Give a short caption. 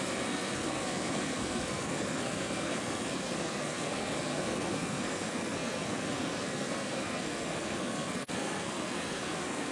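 Breaking ocean surf and whitewater washing in.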